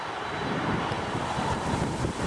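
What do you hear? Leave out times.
Jet engines of an Airbus A300-600R, its two Pratt & Whitney PW4158 turbofans, landing. There is a steady whine with a thin high tone.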